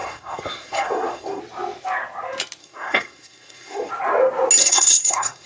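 A dog barking and whining in short repeated calls, with a sharp metallic clink about five seconds in.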